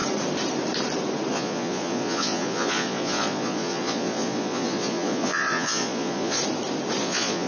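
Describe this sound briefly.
Cardboard, paper and glitter foam sheet being handled and pressed together by hand: faint rustles and scattered crackles.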